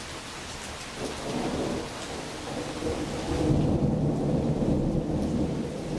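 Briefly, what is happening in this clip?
Steady rain falling on a wet street, with two rolls of thunder.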